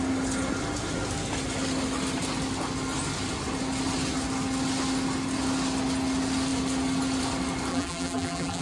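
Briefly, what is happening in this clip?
Autec automatic car wash running: its spinning cloth side brushes scrub a car while water sprays, over a steady machine hum from the wash's motors and pumps.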